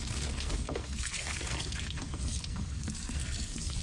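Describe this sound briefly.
Water trickling and splashing as a freshly cleaned snook is rinsed by hand.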